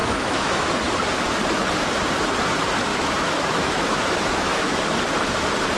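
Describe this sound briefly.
Mountain river flowing, a steady, even rush of water.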